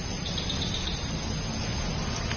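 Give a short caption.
Steady high-pitched shrilling of insects, with short higher calls now and then over a low background rumble.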